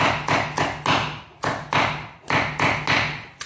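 Cleaver chopping wood ear mushrooms on a round wooden chopping board: a steady run of sharp knocks, about three a second, with a couple of short pauses.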